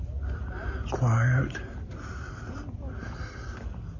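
A single short voice-like call about a second in, lasting about half a second and wavering in pitch, over a low, steady outdoor background.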